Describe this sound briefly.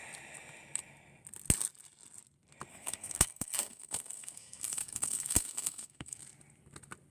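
Clear plastic shrink wrap crinkling and tearing as it is peeled off a Blu-ray case, in several bursts with a handful of sharp clicks among them.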